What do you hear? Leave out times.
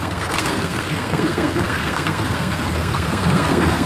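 A column of water pouring into a concrete fish pond, splashing steadily on the surface.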